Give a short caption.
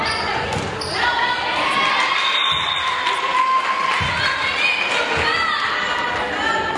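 Volleyball match in a gymnasium: the ball being hit and bouncing on the hardwood floor in scattered sharp thuds, over steady chatter from spectators and players.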